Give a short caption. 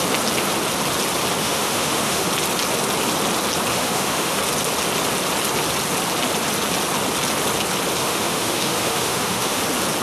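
Steady rain, a constant hiss with scattered faint drop ticks throughout.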